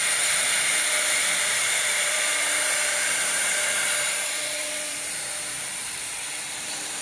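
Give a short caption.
Wood CNC router spindle running at high speed with a steady high whine while the bit routes a slot into a wooden board, over a low hum that pulses on and off.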